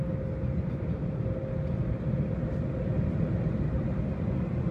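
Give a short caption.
Steady cabin noise of a Boeing 747-400 airliner in flight: an even low rush of airflow and engine noise from its four Rolls-Royce RB211 engines.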